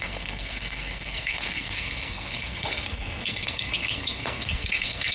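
Chickpea-flour-battered spinach pakoras deep-frying in hot ghee: a steady sizzle with many small crackling pops, getting louder and busier toward the end.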